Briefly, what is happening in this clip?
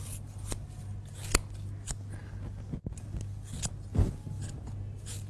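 Scissors snipping through long hair in a string of separate snips, over a low steady hum.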